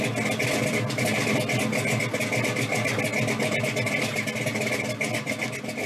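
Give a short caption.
Car engine running steadily with a crackling exhaust note.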